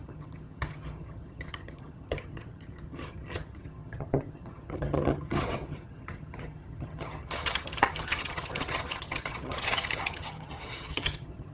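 Blade slitting packing tape on a small cardboard box, with scattered clicks and scrapes, then the cardboard flaps being pulled open and the packs inside handled. About seven and a half seconds in comes a denser stretch of crinkling and rustling.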